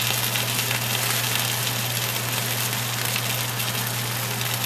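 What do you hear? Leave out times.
Steady sizzling of food cooking on a hot gas stovetop: skewered chicken wings on a griddle pan and oil in a frying pan. A steady low hum runs underneath.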